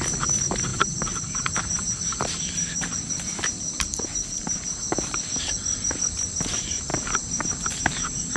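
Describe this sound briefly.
A steady high-pitched insect chorus with a fine rapid pulse, over irregular footsteps on a hiking trail.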